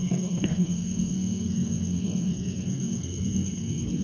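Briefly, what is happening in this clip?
Steady high-pitched chirring of crickets in the background.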